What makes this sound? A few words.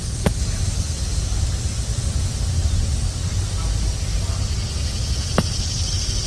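wind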